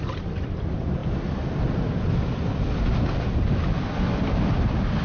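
Wind buffeting the microphone over the steady wash of sea surf: a constant low rumble with no separate events.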